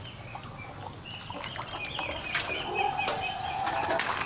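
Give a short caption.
Chickens clucking on and off.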